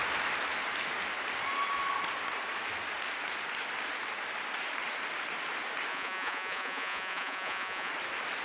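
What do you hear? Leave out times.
Audience applauding at the close of a speech.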